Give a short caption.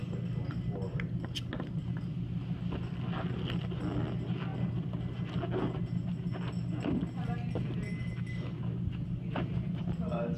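Hands handling a hydrogen-filled rubber balloon.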